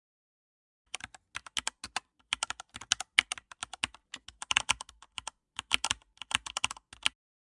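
Typing on a computer keyboard: a quick, irregular run of key clicks that starts about a second in and stops shortly before the end.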